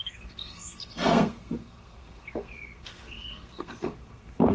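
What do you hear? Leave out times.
A screwdriver turning a screw out of a metal lighter case: a quick run of small metal clicks, followed later by a few separate knocks as lighter parts are handled. Birds chirp faintly in the background.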